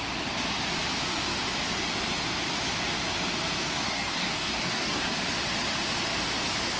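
Steady rushing roar of water pouring over a dam spillway into the river, constant throughout.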